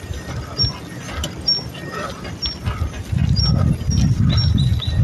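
A large blue-nose pit bull panting quickly as it runs beside a bicycle, the panting strongest in the second half. Faint short ticks come about once a second.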